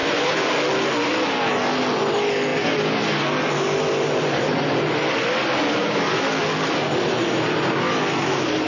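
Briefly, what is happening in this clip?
A pack of dirt late model race cars running at racing speed, their V8 engines making a steady, dense din.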